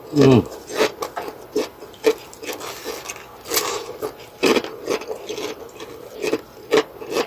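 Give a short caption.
Close-up crunching and chewing of crispy chicharon (fried pork rind), with many sharp crunches throughout.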